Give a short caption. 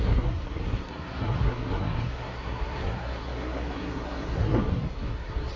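Continuous motor-vehicle engine noise with faint voices underneath, swelling louder a few times.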